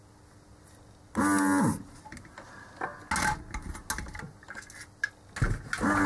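Electric vacuum desoldering gun's pump buzzing in a short burst with a sucking hiss about a second in, its pitch falling as it stops, as it sucks molten solder off the SATA connector pins. Small clicks and knocks of handling follow, then another short buzz near the end.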